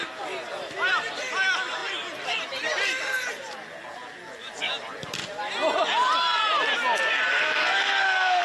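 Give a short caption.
Football players and a small crowd shouting and cheering as a goal goes in.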